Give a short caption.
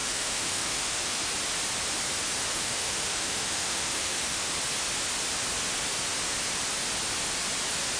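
Steady, loud hiss like static or white noise, unchanging throughout, with no engine rhythm or separate knocks standing out.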